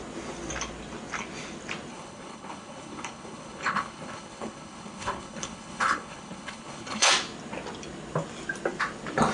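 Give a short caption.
Scattered small clicks and knocks of hands handling dishes or food.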